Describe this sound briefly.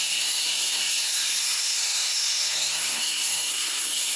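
Angle grinder with a cutting disc running and cutting along a white window sill: a continuous motor whine that rises and falls in pitch as it works.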